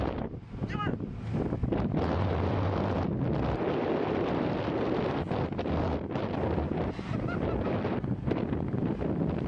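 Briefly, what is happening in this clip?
Wind buffeting the microphone over the engines of a small Ford Festiva and a stuck SUV running and revving as the car strains on a tow strap to pull the SUV out of deep snow.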